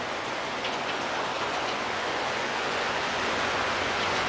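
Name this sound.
fan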